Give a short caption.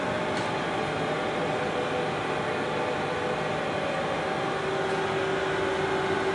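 Steady hum and whir of running machinery, with a few faint steady tones.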